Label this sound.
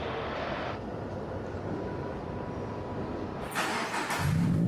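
car engine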